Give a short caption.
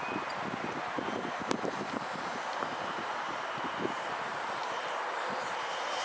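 Electric ducted fans of an RC A-10 model jet running steadily as it flies in and lands, heard as an even rushing whine.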